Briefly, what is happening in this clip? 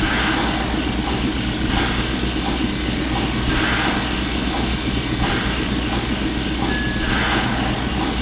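Sci-fi space station repair bay ambience, heard close.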